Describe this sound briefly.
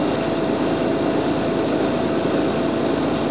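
Cabin noise inside a Karosa B941E articulated diesel city bus on the move: a steady hum of engine and road noise with a thin, steady whine running under it.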